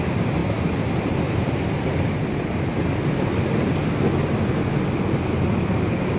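Diesel engine of a Mercedes-Benz BlueTEC 6 intercity coach running steadily as the coach pulls slowly away.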